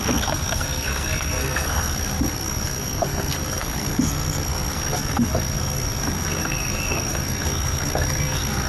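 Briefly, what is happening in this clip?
Ambient sound on the deck of a bass boat drifting on a lake: a steady low rumble of wind and water against the hull, with scattered small clicks and knocks.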